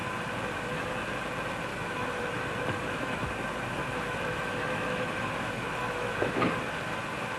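A steady mechanical hum with several constant tones over a rumbling noise, broken by a few short knocks, the loudest about six seconds in.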